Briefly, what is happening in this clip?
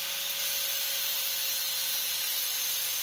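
Angle grinder grinding a steel knife blade: a steady hiss of the disc on the metal.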